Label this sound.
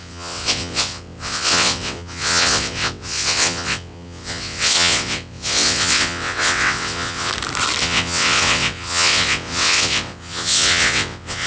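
slime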